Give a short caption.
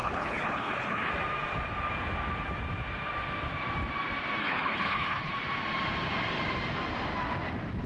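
Twin-engine jet airliner on landing approach.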